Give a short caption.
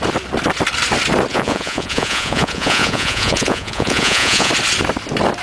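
Car driving along a packed-snow road, with its engine running, a steady crunching rumble from the snow underneath and wind buffeting the microphone.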